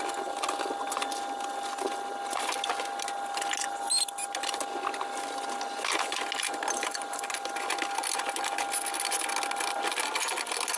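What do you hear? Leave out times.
Tile-setting work noises.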